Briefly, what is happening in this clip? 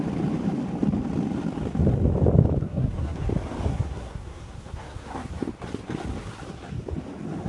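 Wind buffeting the microphone of a camera carried by a moving skier, swelling and fading in uneven gusts, with skis hissing and scraping over snow underneath.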